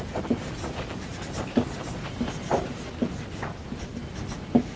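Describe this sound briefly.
Marker pen writing on a whiteboard: a string of faint, short strokes as a column of numbers is written down the board.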